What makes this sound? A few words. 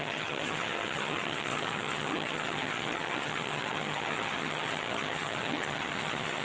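rain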